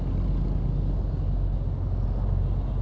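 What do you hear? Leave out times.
Motorcycle engine running steadily while riding, with road and traffic noise around it.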